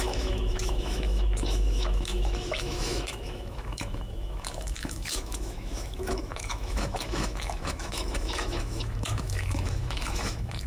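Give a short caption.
Close-miked eating sounds: chewing a mouthful of rice and egg curry, with many short mouth clicks, plus the hand mixing rice on the plate.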